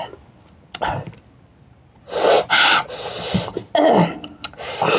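A man's voice in about four short, breathy bursts with silent pauses between them.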